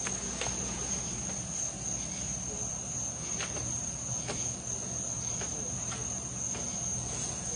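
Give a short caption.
Night insects trilling steadily in one high, unbroken tone, with a few faint clicks.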